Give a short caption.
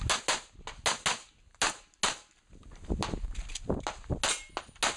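Handgun fired rapidly during a USPSA action-pistol stage: over two dozen sharp shots, mostly in quick pairs, with short pauses between strings.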